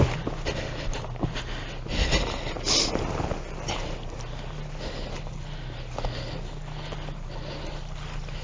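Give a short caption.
Footsteps and rustling through low shrubs on a rocky shore.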